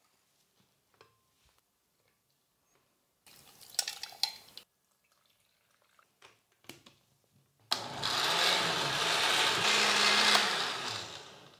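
Countertop blender running for about four seconds, blending chiles and tomato in liquid; its motor climbs in pitch as it starts and trails off as it stops. Near the end comes a sharp clank as a stainless steel saucepan is set down on an electric hot plate.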